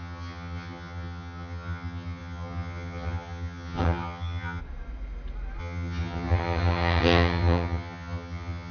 瑞芳車站, New Taipei City - On the platform
Ruifang District, New Taipei City, Taiwan, 13 November 2012, 19:04